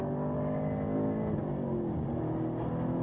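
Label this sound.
car engine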